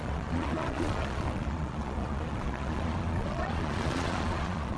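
Small lake waves lapping at the shore, washing in twice with a soft hiss, over a steady low rumble of wind on the microphone.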